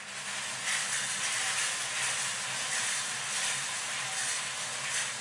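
Numbered lottery balls tumbling and clattering inside five hand-cranked wire-cage drums spun at once, a dense, steady rattle that builds over the first second.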